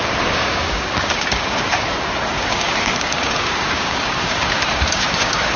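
A child's mountain bike rolling down a dirt trail: a steady hiss with scattered clicks and knocks from the tyres and bike, with a quick run of them near the end.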